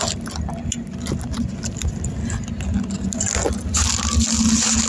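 Rustling and crinkling of something rubbing close against the microphone, with a single sharp click about a second in; the rustling grows loud from a little past the middle.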